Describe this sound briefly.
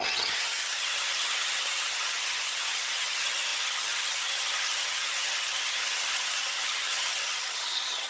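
Angle grinder with an abrasive disc grinding the steel of an old axe head, a loud continuous hiss of disc on metal.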